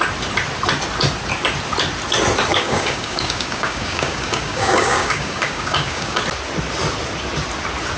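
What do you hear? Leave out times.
Eating sounds.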